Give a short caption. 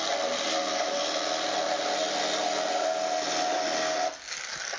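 Small hand-held rotary milling tool whining steadily as its cutter bit mills the surface of a high-density polyethylene (PEHD) part, roughening it to prepare it for welding.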